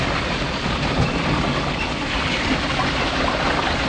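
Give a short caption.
Mobility scooter rolling along a wet, slushy footpath.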